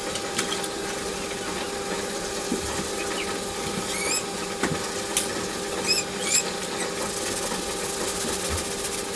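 Short, rising squeaks, a few at a time around the middle, from a sponge or cloth rubbing across a wet wooden countertop as it is wiped, with a few faint knocks. A steady faint hum runs underneath.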